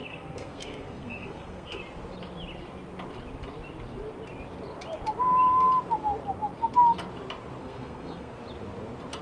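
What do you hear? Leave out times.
Small birds chirping.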